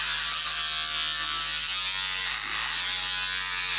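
Electric hair clipper buzzing steadily as it cuts through long, thick hair, getting a little louder about two seconds in.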